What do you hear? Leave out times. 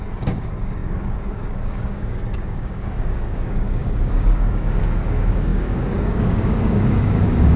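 Scania R410 truck's 13-litre straight-six diesel running under way while hauling a loaded tanker, a steady low rumble that swells and eases several times.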